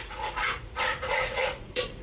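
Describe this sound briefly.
A utensil stirring and scraping thick peanut sauce in a pan, the pan ringing with each stroke.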